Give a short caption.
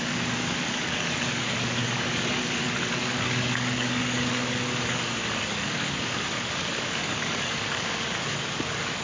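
Steady rushing outdoor background noise with a few sharp clicks.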